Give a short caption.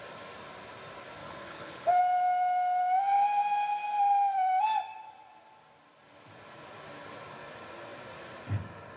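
Steam locomotive standing with a steady hiss of escaping steam.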